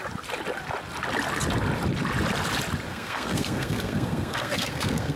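Shallow seawater lapping and splashing right at the microphone, with wind buffeting it in irregular gusts.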